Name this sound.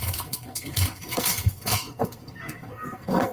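dishes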